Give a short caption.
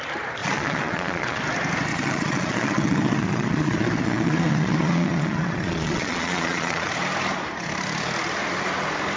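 Motorcycle engines running loudly inside a wooden Wall of Death drum.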